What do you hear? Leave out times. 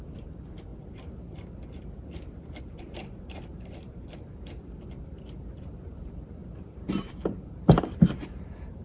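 Small metal screw and hex nut being threaded by hand onto a sheet-metal bracket, giving faint scattered clicks.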